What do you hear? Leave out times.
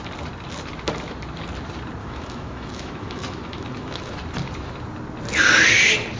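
Small hand tool spreading wet epoxy resin over carbon fibre cloth: quiet rubbing and light ticks of the tool on the cloth.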